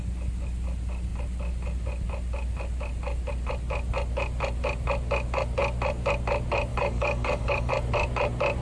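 Clock ticking fast and evenly, fading in from near silence and growing steadily louder from about three and a half seconds in.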